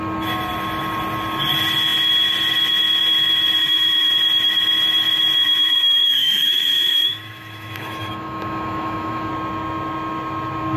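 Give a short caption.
Mazak CNC lathe turning a crankshaft: the spinning workpiece and cutting tool give a steady machine sound with a high whine.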